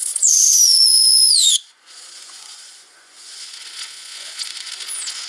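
Homebrew 40-metre regenerative receiver on its speaker: a loud high heterodyne whistle that holds steady, slides down in pitch and cuts off about one and a half seconds in, as the set tunes across a signal. A steady hiss of band noise follows.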